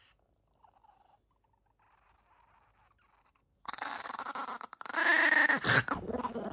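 Chihuahua growling over its tray of food as a hand reaches for it, a sign of the dog guarding its food. The growl starts about three and a half seconds in and gets louder about a second later, stopping just before the end.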